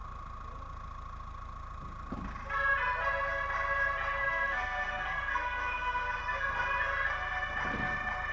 fish truck at 1:00, Draguc Istria
the fish truck comes to Draguc, a small Istrian hilltown